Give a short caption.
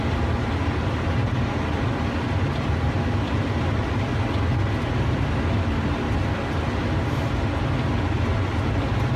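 Steady running noise heard from inside a cable-drawn Doppelmayr Cable Liner people-mover car travelling along its guideway: an even low rumble with a faint steady whine above it.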